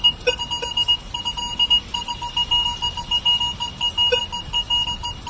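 Minelab Vanquish 440 metal detector giving a high target tone as its coil sweeps over a target, a rapid run of short beeps. The tone signals a target ID of about 29 to 31.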